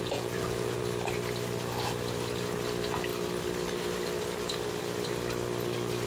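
Aquarium circulation pumps running with a steady electrical hum, water moving and trickling in the tank, and a few faint clicks.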